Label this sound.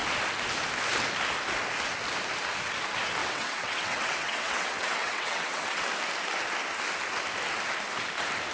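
audience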